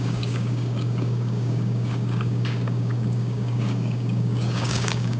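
A person chewing a mouthful of Impossible Whopper with her mouth closed: soft, scattered wet clicks of chewing, with a brief cluster of sharper mouth clicks about four and a half seconds in. A steady low hum runs underneath.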